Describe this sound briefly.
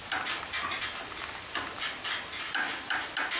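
Irregular light clicks and taps of small metal barbecue parts being handled and fitted at the side burner.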